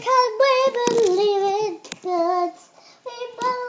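A child singing a short wordless tune in three phrases of held, wavering notes, with a brief pause about three seconds in.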